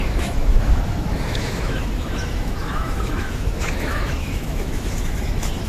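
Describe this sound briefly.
Outdoor ambience with birds calling intermittently, short scattered chirps, and a few brief sharp taps.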